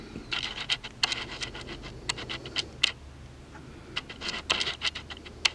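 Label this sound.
breathing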